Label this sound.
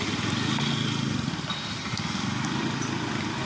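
engine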